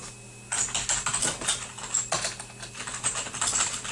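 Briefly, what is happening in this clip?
Typing on a computer keyboard: a run of irregular key clicks over a low steady hum.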